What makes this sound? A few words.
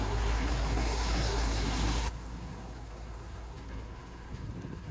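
tractor engine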